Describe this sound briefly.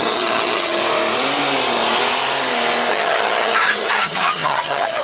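Pro Stock pulling tractor's turbocharged diesel engine running flat out under load as it drags the sled, its pitch wavering.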